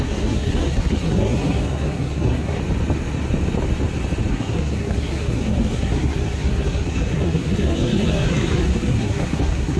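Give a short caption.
Steady low rumble of a moving road vehicle, engine and road noise mixed with wind on the microphone.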